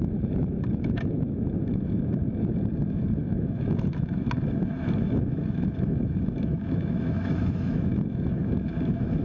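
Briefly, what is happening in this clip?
Steady low rumble of wind buffeting the microphone and tyre noise from a folding bike rolling along a paved road, with scattered light clicks.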